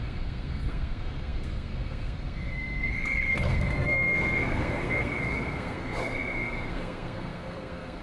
高雄市前金區, Taiwan - Orange Line (KMRT)
Kaohsiung Mass Rapid Transit, from Yanchengpu station to Formosa Boulevard station